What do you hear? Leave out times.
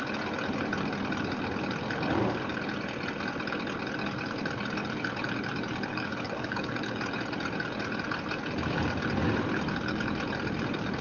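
Drag pickup truck's engine idling steadily.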